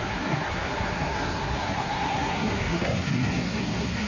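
Steady outdoor street noise: a low, even wash of distant traffic.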